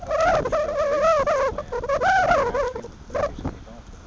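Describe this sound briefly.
Low rumbling noise with indistinct voices.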